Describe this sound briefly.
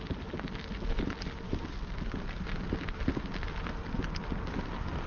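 Bicycle tyres rolling over a path spread with winter grit, a dense crackle of small pops.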